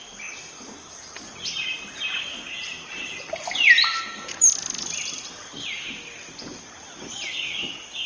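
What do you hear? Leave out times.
A chorus of wild birds calling and chirping, many short calls overlapping, over a steady high-pitched whine.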